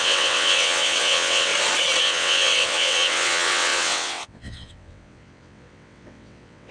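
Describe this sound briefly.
A power grinder working the steel of a sword blade.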